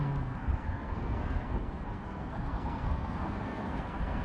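Steady traffic noise from a busy main road, with wind rumbling on the microphone of a moving bicycle.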